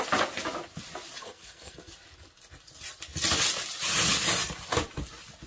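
Cardboard boxes being shifted and handled, with knocks and rustling, then a harsh rasping tear lasting about a second and a half a little past the middle as a taped cardboard box is pulled open, followed by a couple of sharp knocks.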